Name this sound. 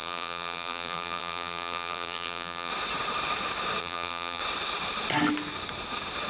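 hiss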